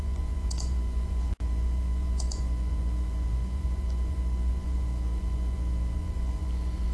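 A few sharp computer-mouse clicks at irregular intervals over a loud, steady low electrical hum. The sound drops out for an instant about a second in.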